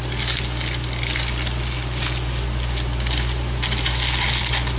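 Small plastic seasoning sachet crinkling as it is torn open and shaken, the dried sesame-and-laver flakes falling onto noodles in a steel bowl: a crackle of many small clicks, thickest about four seconds in. A steady low hum runs underneath.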